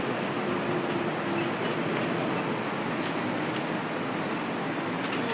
Lexington Ave, New York, NY, USA - A trash can in Lexington Ave
Sound of a wheeled trash can, traffic, sirens, and sidewalk constructions in Lexington Ave, Manhattan.
United States, March 2022